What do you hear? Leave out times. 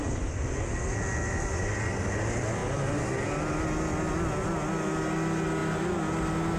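Racing kart engine heard from onboard at speed, held at high revs for long stretches.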